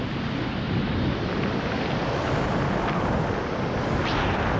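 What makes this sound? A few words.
wind noise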